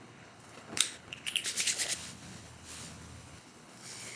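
Hands rubbing and rustling through hair close to the microphone: a sudden scratch about a second in, then a quick run of scratchy strokes, easing into a softer rustle.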